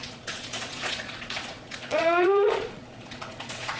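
Plastic cheese packaging crinkling as it is worked open, with a brief rising whine-like voiced sound about two seconds in.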